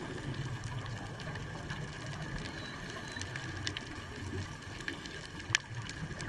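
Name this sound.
scuba bubbles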